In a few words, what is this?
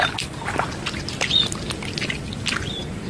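water splashing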